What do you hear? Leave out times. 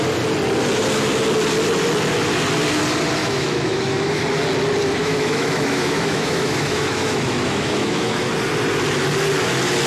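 A pack of dirt-track modified race cars running at speed together, their V8 engines making a loud, continuous drone that wavers in pitch as the cars go around the oval.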